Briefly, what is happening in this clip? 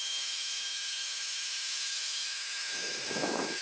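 Straight die grinder with a brush attachment running at a steady high whine, cleaning a Volkswagen 1.9 aluminium cylinder head before welding.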